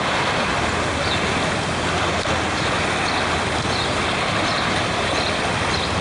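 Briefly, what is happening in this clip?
Sea water lapping and washing close to the microphone, a steady rushing noise with wind on the microphone and many small splashes.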